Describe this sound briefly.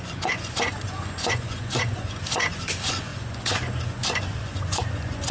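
Cleaver chopping fresh red chillies on a round wooden chopping block.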